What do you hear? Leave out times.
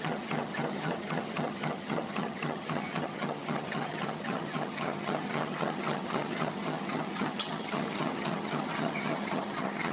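Punch press running continuously on a motor stator and rotor lamination stamping line.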